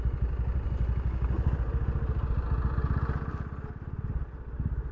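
Yamaha FZ25 single-cylinder motorcycle engine running steadily under way, heard from the bike, with a brief dip in level about four and a half seconds in.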